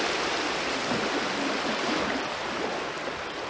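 Steady rush of running water, slowly fading towards the end.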